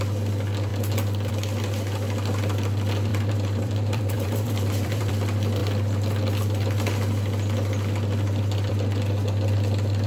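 Electric meat grinder running with a steady, loud motor hum as it grinds sugary snack pieces into crumbs. The motor cuts off near the end and the sound dies away.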